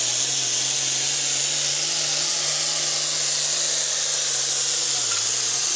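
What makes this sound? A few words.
tractor engine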